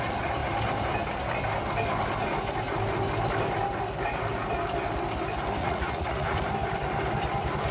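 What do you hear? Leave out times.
Steam engines running past on the road.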